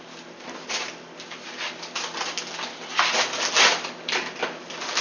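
Close-up chewing of a large bite of tuna salad sandwich on a soft bun: irregular small wet clicks and soft crunches, with a couple of louder rustling smacks a little past halfway.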